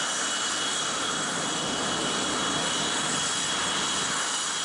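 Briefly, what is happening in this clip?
Twin jet engines of F/A-18 Hornet fighters taxiing: a steady high-pitched turbine whine over a broad rush of exhaust.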